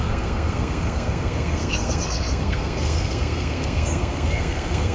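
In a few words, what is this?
bird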